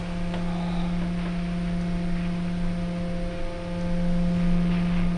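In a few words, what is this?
hum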